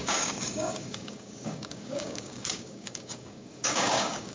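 Pencil drawing on spiral-notebook paper: short scratchy strokes and light taps, with a longer scratch near the end.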